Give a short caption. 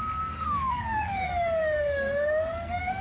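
Emergency vehicle siren sounding one slow wail over a steady low engine rumble.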